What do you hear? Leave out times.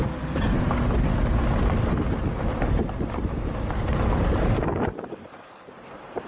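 Engine and road noise heard from inside a moving vehicle.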